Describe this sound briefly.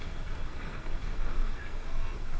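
Mountain cart rolling down a gravel track: a rumble of its wheels on the gravel mixed with wind, muffled by a waterproof camera housing.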